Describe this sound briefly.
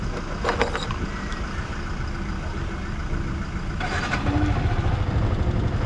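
Yamaha M-Slaz motorcycle's single-cylinder engine running under way, with wind and road noise.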